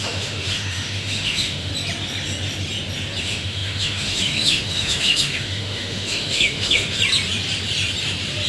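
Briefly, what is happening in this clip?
Many small birds chirping together in a dense, continuous chorus of short, high calls.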